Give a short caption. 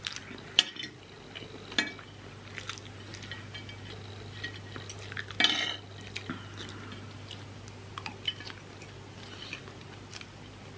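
Metal fork and spoon clinking and scraping on ceramic plates while noodles and rice are served and eaten. Sharp clinks come in clusters.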